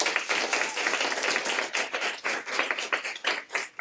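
Small audience applauding, many separate hand claps together, starting suddenly and thinning out near the end.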